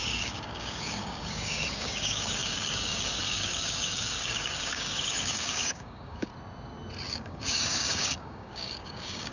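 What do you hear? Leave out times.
Small electric motors and gear drivetrains of 1/24-scale RC crawlers whining under load, starting and stopping in long spells as the throttle is worked. The gearing sounds crunchy and ratcheting, which the owners take for damaged gears.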